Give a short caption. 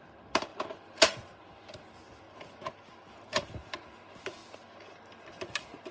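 Hard plastic VHS clamshell case and cassette being handled: a scattered series of sharp clicks and knocks as the case is opened and the tape fumbled with.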